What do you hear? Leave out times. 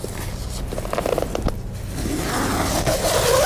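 Rustling and handling.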